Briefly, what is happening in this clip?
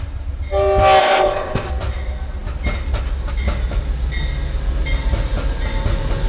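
Amtrak passenger train passing, led by a GE P42DC and a Siemens Charger locomotive.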